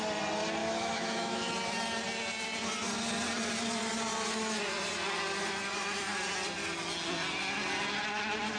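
A pack of small 65cc and 85cc two-stroke dirt-bike engines racing together, several overlapping engine notes rising and falling in pitch as the riders rev down the straights and back off for the turns.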